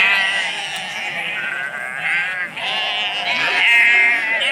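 A flock of sheep bleating, several quavering calls overlapping one after another, the loudest about four seconds in.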